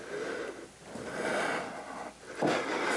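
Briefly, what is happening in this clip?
Heavy breathing from exertion during handstand kick-ups.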